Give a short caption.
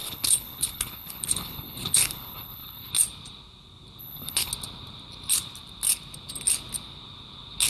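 Fifty-pence coins clicking and clinking against one another in sharp, irregular clicks as a small stack is handled and sorted by hand.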